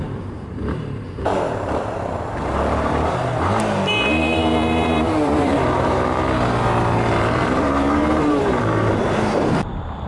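Motorcycle engine revving, its pitch climbing and dropping again and again as it accelerates through the gears, over wind and road noise. The sound changes abruptly about one and a half seconds in and cuts off near the end.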